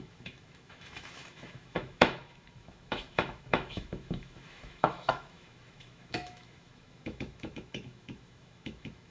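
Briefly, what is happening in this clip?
Scattered clinks and taps of kitchen utensils as sugar is measured into a stainless steel mixing bowl: chopsticks, a wooden spoon and a metal measuring spoon knocking against the bowl and the counter.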